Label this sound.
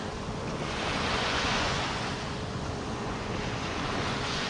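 waves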